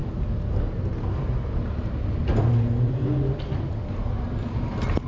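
Escalator running: a steady low mechanical rumble heard from the step, with a single click about four and a half seconds in.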